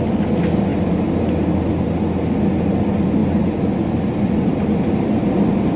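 Steady, deep cabin rumble of an Airbus A320neo in flight on its approach to land, heard from a seat by the wing: engine and airflow noise, even throughout.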